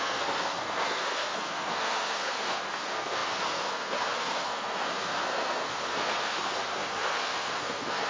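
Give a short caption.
Boat under way on open sea: water rushing and splashing past the hull with wind buffeting the microphone, a steady loud noise.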